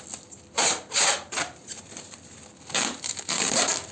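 Plastic cling film being pulled off its roll and wrapped around a bun, in rasping, crackling pulls: a pair about a second in, then a longer run of pulls near the end.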